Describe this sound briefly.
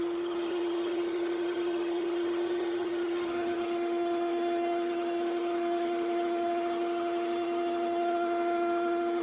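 A click.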